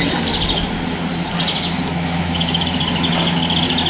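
Small birds chirping in several short bursts of quick, high notes, over a steady low hum.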